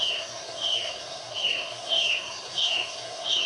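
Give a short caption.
Rainforest ambience.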